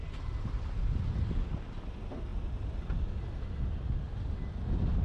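Low, uneven rumble of vehicle traffic, swelling briefly near the end.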